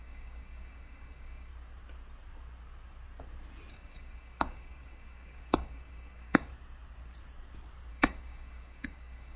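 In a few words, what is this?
clicks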